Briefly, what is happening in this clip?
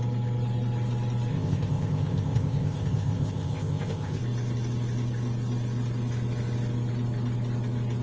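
Steady low electrical hum from a homemade refrigerator egg incubator.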